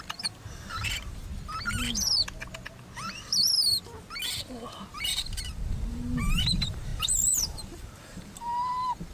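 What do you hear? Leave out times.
Birds chirping in many short, quick calls that sweep up and down in pitch, over stretches of low rumbling and a few knocks.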